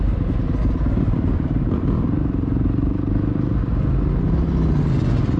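Motorcycle engines running, their pitch rising and falling now and then.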